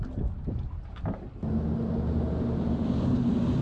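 A motorboat passing very close: its engine comes in suddenly about one and a half seconds in and keeps running as a loud, steady low drone. Before it there are a few light knocks.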